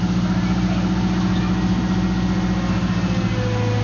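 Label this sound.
train engine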